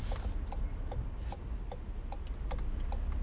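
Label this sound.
turn signal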